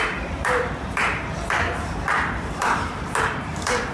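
A steady percussive beat of sharp, ringing strokes, about two a second, evenly spaced.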